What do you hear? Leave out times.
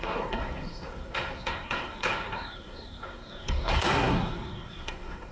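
Key clicking and rattling in a stiff door lock that seems jammed.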